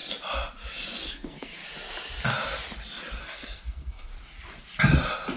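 A person breathing hard and wheezing through the mouth, drawing in air against the burn of the extremely hot Jolo chili chip, with a short, louder voiced sound about four and a half seconds in.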